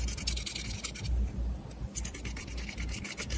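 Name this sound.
paintbrush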